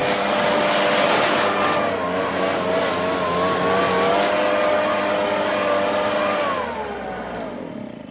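Echo two-stroke gas leaf blower running at high throttle, blowing grass off a mower, its engine pitch wavering slightly over the rush of air. It then winds down and stops near the end, its pitch sliding down.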